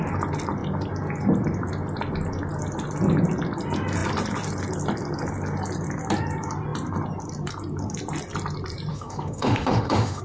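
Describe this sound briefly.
A wooden spatula gently stirring okra and potato curry in thick tomato gravy in a steel pan, making soft wet sloshing over a low steady hum.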